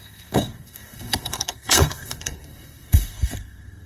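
Handling noise as the recording camera is grabbed and taken down: a series of sharp clicks and knocks, the loudest about two seconds in, with a duller knock near the end.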